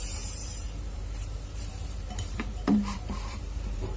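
Brown sugar poured from a plastic cup into a stainless-steel saucepan of water: a soft hiss of pouring granules in the first second, then quieter.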